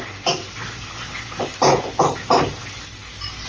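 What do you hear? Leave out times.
Chicken pieces sautéing in hot oil with garlic and onion in a wok on a gas stove, sizzling steadily, while a metal spatula clinks and scrapes against the wok as they are stirred.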